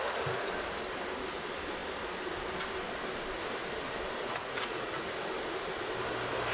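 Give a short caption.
Steady rushing background noise of a commercial kitchen.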